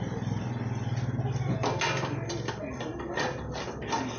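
Thick curry gravy bubbling in a steel kadhai on a gas burner: a steady low hum, then from about two seconds in a run of irregular sharp pops as bubbles burst at the surface.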